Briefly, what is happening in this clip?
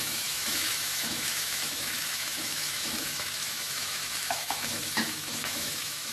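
Tomatoes, chillies, shallots and garlic sizzling in hot oil in a metal wok while a metal spatula stirs them, scraping the pan with occasional sharp clinks.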